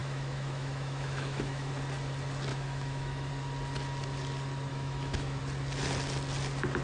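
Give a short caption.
A steady low machine hum throughout.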